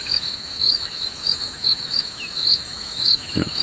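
Night insects in the bush: a steady high shrill, with a cricket chirping about twice a second. A quieter falling trill fades out shortly after the start.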